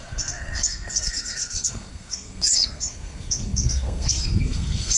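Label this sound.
sunbird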